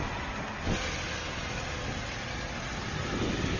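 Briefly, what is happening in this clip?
Road traffic on a bridge: passing vehicles make a steady noise, with wind rumbling on the microphone.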